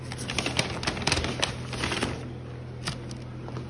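Cardboard takeout burger boxes and a paper receipt being handled and shuffled: a quick run of crinkles, taps and rustles over the first two and a half seconds, then one more tap near the end.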